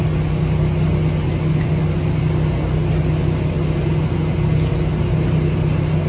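Steady low hum of room background noise, with a few faint ticks.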